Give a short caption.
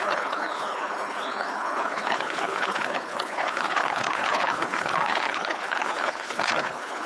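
Choppy harbour water slapping and splashing against a pedal-driven kayak's hull as it moves along, with wind buffeting the microphone and a faint steady hum underneath.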